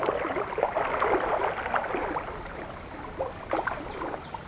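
Water splashing and gurgling in small irregular splashes, thick for the first two seconds or so and then fewer.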